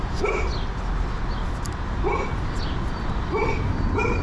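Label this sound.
dog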